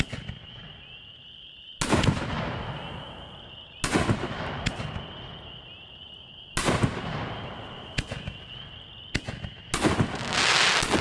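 5-inch canister aerial shells being fired in sequence from a mortar rack: four loud booms two to three seconds apart, each rolling away slowly, with smaller sharp cracks between them. The last boom runs into a second or so of dense crackling.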